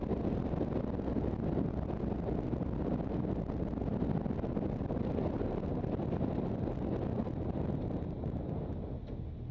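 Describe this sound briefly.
Motorcycle riding with wind rushing over the camera microphone on top of engine and road rumble.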